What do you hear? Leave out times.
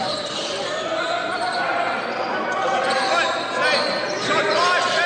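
Court sound of a basketball game: a ball dribbled on a hardwood floor, sneakers squeaking in short bursts, and scattered voices of players and a small crowd.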